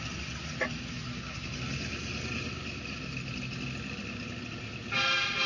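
A vehicle engine runs steadily against background noise, with a single sharp click about half a second in. Near the end a loud horn starts to blow, a many-toned blast that is the loudest sound here.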